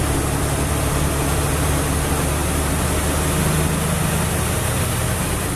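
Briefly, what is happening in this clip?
Scania N94UB Omnidekka double-decker bus driving, heard from inside the passenger saloon.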